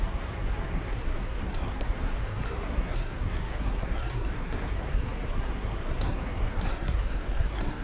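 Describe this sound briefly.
Computer mouse clicking: about two dozen short, sharp clicks at an uneven pace, some in quick pairs, over a faint low hum.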